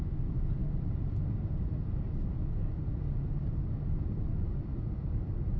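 Steady low rumble of a jet airliner's engines and airflow heard inside the cabin, on final approach low over the runway just before touchdown.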